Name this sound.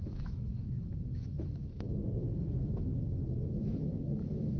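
rumble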